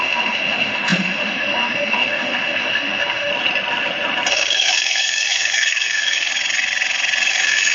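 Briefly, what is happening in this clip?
Stone CNC saw's diamond blade cutting through a stone slab with water cooling.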